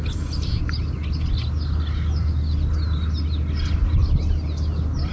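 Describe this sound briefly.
Several birds chirping continuously in many short, quick notes over a steady low rumble.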